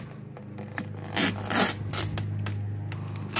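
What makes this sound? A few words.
vinyl wrap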